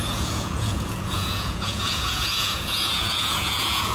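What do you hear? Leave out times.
Small electric motors of a radio-controlled car and drone running, with a steady low hum under a high whine that swells and fades several times.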